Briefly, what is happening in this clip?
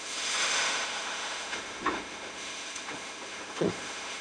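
Slotted fish spatula scraping and pushing soft, setting egg around a ceramic nonstick skillet, soft swishes broken by three light clacks of the spatula against the pan.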